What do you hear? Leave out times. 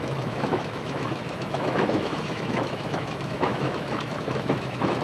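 Water sloshing and slapping around an inflatable boat's hull: an irregular, noisy clatter of small splashes with no steady tone.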